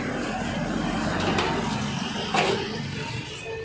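Steady road traffic noise with a few short sharp knocks from the crumpled steel rolling shutter being pulled and handled, the loudest about two and a half seconds in.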